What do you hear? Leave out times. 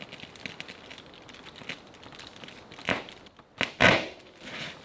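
Knife blade sawing through the yurt's fabric wall cover, quick rasping strokes in runs.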